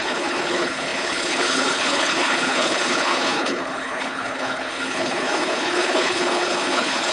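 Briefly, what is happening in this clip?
Wood lathe running with a steady motor hum while a hand-held turning tool cuts the outside of a spinning piece of branch wood.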